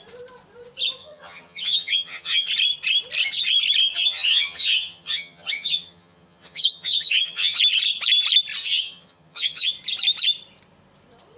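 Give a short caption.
Javan myna calling. First come a few dry clicks and a short buzzy rattle.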